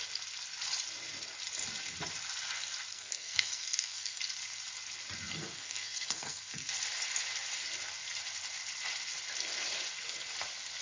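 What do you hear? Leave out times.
Syrniki (cottage-cheese pancakes) sizzling in hot oil in a frying pan, a steady high hiss. A few short knocks and scrapes come from a plastic spatula as the pancakes are turned over.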